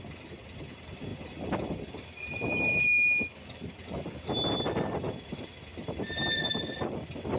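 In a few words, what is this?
sea waves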